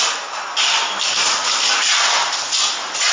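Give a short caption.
Cotton-gloved hands and a cloth rubbing against the steel die holder and punch of a single-punch tablet press.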